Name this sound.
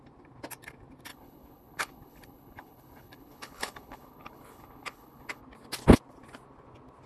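air blower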